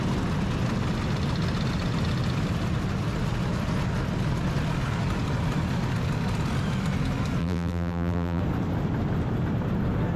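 A vehicle engine running steadily, without revving up or down.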